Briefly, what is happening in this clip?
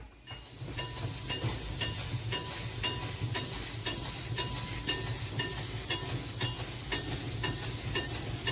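Narrow-gauge steam tank locomotive heard from its footplate.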